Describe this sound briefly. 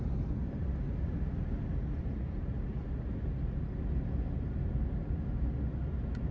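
Steady car engine and road noise heard from inside a small car's cabin while driving.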